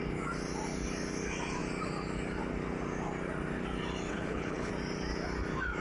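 Steady low outdoor background hum with faint, distant voices and no sound close by.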